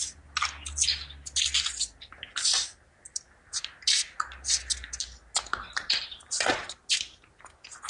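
Tennis rally: a string of sharp pops from rackets striking the ball and the ball bouncing on the hard court, the loudest about six seconds in, over a faint low hum.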